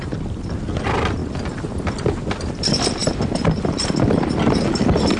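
Horses galloping: a fast, irregular clatter of hooves on the ground, with a high steady tone joining in about three seconds in.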